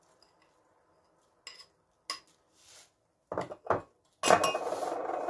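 A spoon clicking a couple of times against a ceramic bowl and a metal cake tin as buttered biscuit crumbs are spooned into the tin. It ends in a louder steady scraping of the spoon on the crumbs and tin, lasting about a second and a half.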